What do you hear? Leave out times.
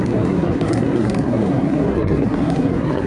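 Boeing 737-900ER heard from the cabin during its takeoff roll: the CFM56-7B turbofan engines at takeoff power and the rumble of the wheels on the runway make one loud, steady noise. A few faint clicks come through it.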